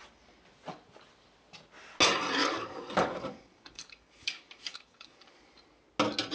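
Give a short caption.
Steel bar clamps clanking and rattling against welded steel hangers as they are hung in a clamp rack one after another. It comes as about ten short bursts of metal clatter and clicks, with brief pauses between.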